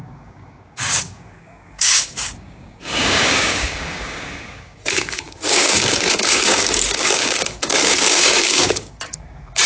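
Parchment paper crinkling and crisp toasted bread scraping as air-fried bread rolls are turned with tongs in a paper-lined air fryer basket. There are a few short bursts, a smooth rush of about two seconds, then a long stretch of dense crackling.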